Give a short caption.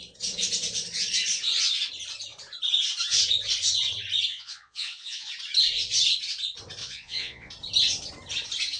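A flock of budgerigars chattering and warbling continuously, with wings fluttering now and then as birds fly about.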